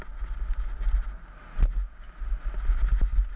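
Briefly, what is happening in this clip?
Mountain bike ridden fast along a dirt trail: wind buffeting the bike-mounted camera's microphone in a steady heavy rumble.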